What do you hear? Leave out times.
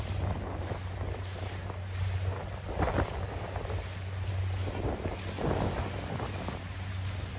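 Wind buffeting the microphone over choppy water slapping and splashing, in uneven gusts.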